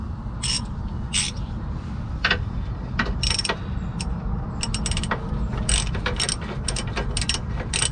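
Socket ratchet clicking in short irregular runs as it is worked back and forth to thread in the lower mounting bolt of a rear shock absorber.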